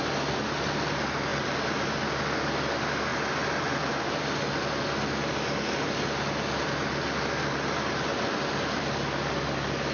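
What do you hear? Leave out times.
de Havilland Chipmunk's Gipsy Major four-cylinder inline piston engine running steadily in flight, heard from inside the cockpit as an even drone.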